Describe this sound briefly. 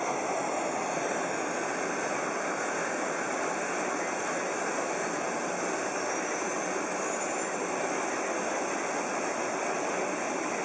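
Airbus A380's Rolls-Royce Trent 972 turbofan engines running on the ground: a steady, loud rush of air with a high hiss.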